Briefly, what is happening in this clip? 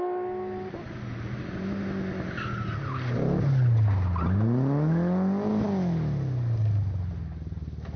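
Rally cars at full speed on a stage. First a Porsche 911 GT3's flat-six accelerates hard, its pitch climbing through several quick upshifts.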